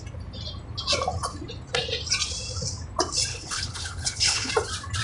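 Plastic squeeze bottle of red sauce squirting and sputtering into small plastic sauce cups in short, irregular squirts.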